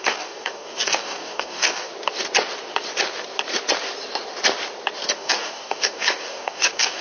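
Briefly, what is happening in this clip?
Small scandi-ground knife of 9KhF carbon tool steel whittling a point on a firm, sound stick.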